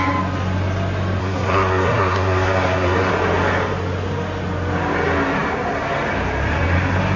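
Compact wheel loader's diesel engine running, a steady low drone that eases off about two-thirds of the way through and picks up again near the end.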